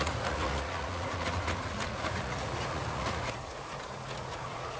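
OO-gauge model train running on track: the Hornby Class 37 locomotive's motor hums steadily while its wheels and those of the Mk1 coaches click over the rail joints. It is louder for the first few seconds, then fainter as the train moves on.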